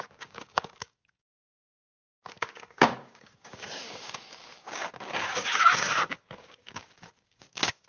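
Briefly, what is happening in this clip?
Plastic cling wrap being handled and pulled off its roll, crinkling and tearing in several loud rustling bursts, with scattered clicks and knocks in between.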